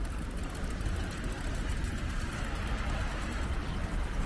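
City street traffic: a steady rumble of passing cars.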